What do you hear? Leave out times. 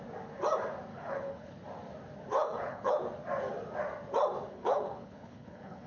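Dogs barking in bouts in a shelter's kennel block, short sharp barks clustered several at a time with short gaps between.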